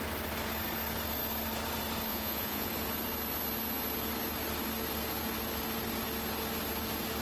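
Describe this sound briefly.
Volvo diesel engine of a GSW 280 generator set running steadily at 1500 rpm under a load test of about 100 kW.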